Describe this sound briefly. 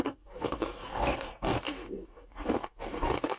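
Matcha-powdered ice crunching as it is bitten and chewed close to the microphone: a dense, continuous run of sharp cracks.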